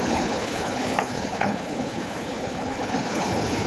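Steady background noise of a garment workshop, with two short light clicks a little after the first second as the metal knife part is handled.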